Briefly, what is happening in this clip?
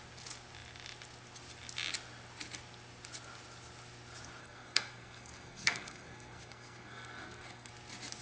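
Hemp twine pulled tight and wound around a paper shell casing while spiking it.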